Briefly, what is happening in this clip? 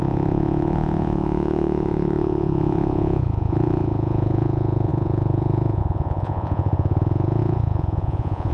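Honda 400EX sport quad's single-cylinder four-stroke engine running right under the rider, its pitch rising and falling with the throttle.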